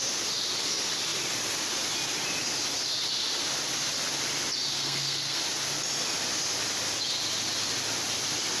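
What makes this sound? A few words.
rain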